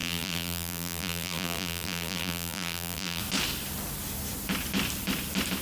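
Chalk writing on a blackboard: a quick, irregular run of sharp taps and clicks as symbols are written, with a short pause about two-thirds of the way through.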